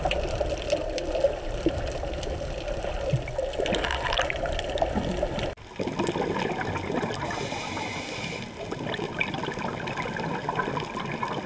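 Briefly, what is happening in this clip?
Underwater ambience heard through a GoPro's waterproof housing: muffled gurgling and trickling water noise with scattered faint clicks.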